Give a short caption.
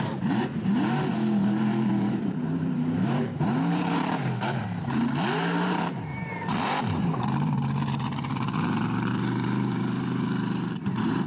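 Supercharged big-block Chevy V8 of a mega mud truck revving hard as it churns through a mud pit.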